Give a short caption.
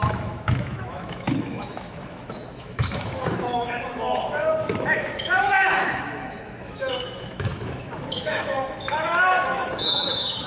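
Basketball game in a school gym.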